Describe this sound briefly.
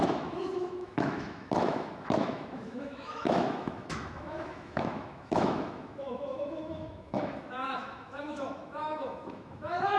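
Padel ball being hit with rackets and bouncing off the court floor and glass walls: a string of sharp, irregular knocks, with voices in between.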